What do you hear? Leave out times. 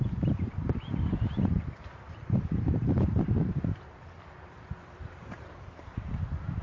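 Wind buffeting the microphone in irregular gusts, heavy and low in pitch, with faint voices of people close by.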